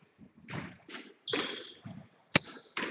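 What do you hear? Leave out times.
Squash rally.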